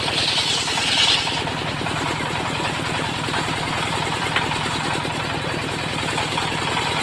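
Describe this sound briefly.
Belt-driven circular saw bench powered by a stationary single-cylinder diesel engine running steadily.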